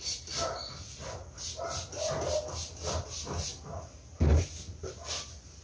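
Cloth rubbing across a stone countertop in quick, even strokes, about three a second, with one louder thump near the end.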